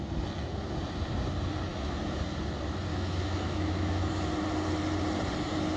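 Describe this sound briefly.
Passenger hovercraft coming in off the water and up onto a concrete slipway, its engines and ducted propellers running with a steady noise that grows a little louder as it nears.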